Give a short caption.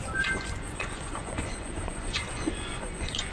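Eating by hand: scattered small clicks and smacks of chewing and lips, over a steady background hiss.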